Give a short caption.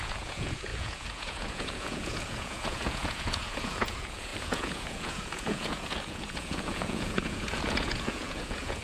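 Mountain bike riding down a slick, muddy forest trail: a steady low rumble of tyres and wind on the microphone, with many sharp clicks and knocks from the bike rattling over bumps and roots.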